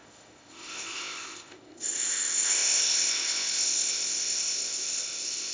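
A man breathing: a faint breath about half a second in, then one long, steady hissing breath of about four seconds as he settles into a trance state before speaking.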